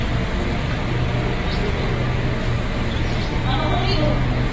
分水嶺社區活動中心, Manzhou Township - On the tribe roadside
On the tribe roadside, Bird sound, Traffic sound
Manzhou Township, 200縣道